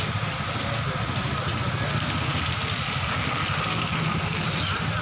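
Steady street traffic noise: a low engine rumble under a broad hiss, with a few faint clicks.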